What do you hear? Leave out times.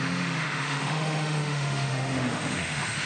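Lada rally car engines revving hard through bends, rising and falling in pitch with throttle and gear changes.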